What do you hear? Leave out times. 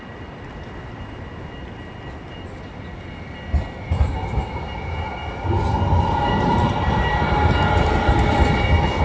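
RET Alstom Citadis city tram approaching and passing close by.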